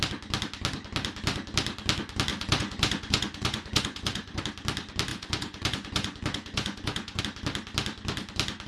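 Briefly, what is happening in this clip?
Speed bag being punched in a fast, steady rhythm, the bag rattling against its wooden rebound board.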